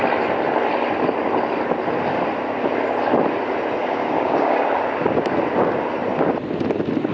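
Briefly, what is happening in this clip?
Steady drone of boat engines working as a dock boat pushes a ship alongside the quay, mixed with strong wind buffeting the microphone.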